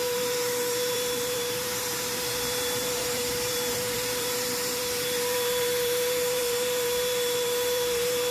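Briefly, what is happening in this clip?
Schulz electric paint spray gun running continuously while spraying matte black vinyl paint, set to its minimum flow. It makes a steady, high, even whine over a hiss of air and atomised paint.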